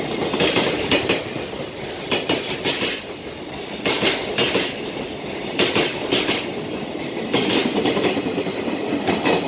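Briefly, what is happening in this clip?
JR Freight EF510 electric locomotive and its container wagons passing at speed.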